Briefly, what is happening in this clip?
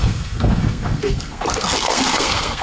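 A hooked small barramundi splashing and thrashing at the surface beside the boat, with wind buffeting the microphone.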